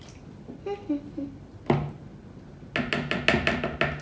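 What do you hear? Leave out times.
A toddler crying in short bursts: a few brief whimpers.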